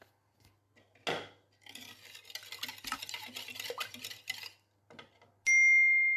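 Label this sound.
whisk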